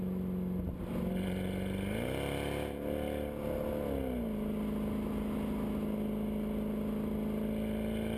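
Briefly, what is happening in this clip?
Stock exhaust of a Mercedes C63 AMG's 6.2-litre V8, recorded right at the rear bumper. The pitch sinks as the car eases off.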